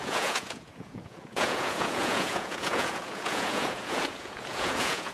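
Plastic tarp crinkling and rustling loudly as it is crumpled and bundled up in the arms, in a few swishing bursts with a short lull about a second in.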